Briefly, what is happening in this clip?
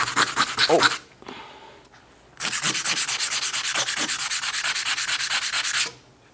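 Sandpaper rubbed hard back and forth over laminate flooring samples in two bursts of quick, even strokes.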